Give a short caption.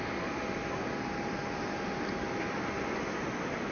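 Steady rushing noise of jet airliners.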